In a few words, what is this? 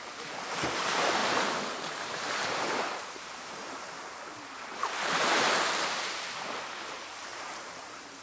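ocean waves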